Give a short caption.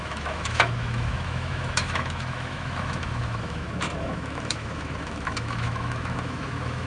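Engine of a truck-based manure spreader running steadily as its rear spreader flings composted pig manure, with irregular sharp clicks and ticks over the low hum.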